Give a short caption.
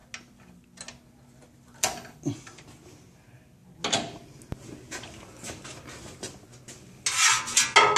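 Scattered metallic clicks and clinks of a parking brake cable and its steel fittings being handled and hooked into a bracket under a car.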